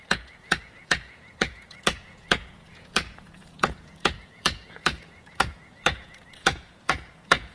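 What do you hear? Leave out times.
KA-BAR USMC fighting knife chopping into a vine laid across a wooden stump.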